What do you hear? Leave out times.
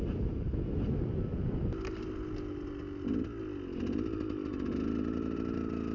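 2009 KTM 125 EXC Six Days two-stroke single-cylinder dirt bike being ridden, the engine note rising and falling again and again as it revs up and backs off.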